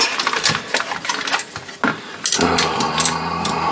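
Clicks and knocks of plastic and metal parts being handled in a partly dismantled micro stereo: screwdriver work and cable connectors and clips being freed, with a sharp knock about two seconds in. A steady low hum rises up for a second or so in the second half.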